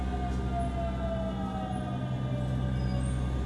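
Electric subway train's inverter whine sliding slowly down in pitch, over a steady low electrical hum from the train's equipment.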